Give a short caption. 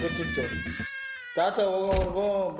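A man narrating the story, his voice rising and falling strongly in pitch.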